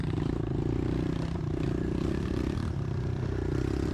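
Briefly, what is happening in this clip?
Pit bike engines running while being ridden along a rough dirt trail.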